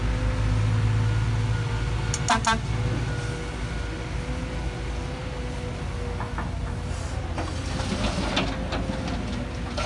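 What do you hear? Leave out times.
Kobelco SK200 hydraulic excavator's diesel engine running under load with a low rumble and a steady whine as it digs and swings soil into a dump truck.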